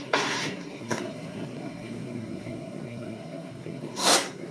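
Palette knife scraping acrylic paint onto canvas in a few short strokes, the loudest near the end, over a faint steady low hum.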